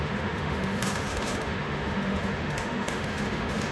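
Kitchen knife cutting a red onion on a cutting board: a handful of short, crisp cuts over a steady background hiss.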